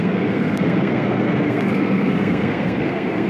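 Automatic car wash: spinning blue cloth brushes and water spray working over the car's windshield, heard from inside the car as a steady rushing noise.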